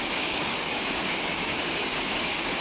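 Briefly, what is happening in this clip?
Muddy floodwater pouring over a low weir into churning white water below.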